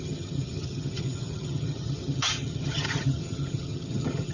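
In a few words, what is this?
impact driver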